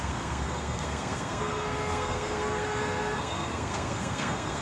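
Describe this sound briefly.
Heavy city traffic: a steady hum of engines and tyres from a jammed multi-lane road.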